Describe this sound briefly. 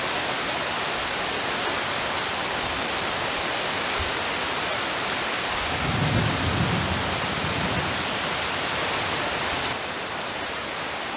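Steady heavy rain falling on water.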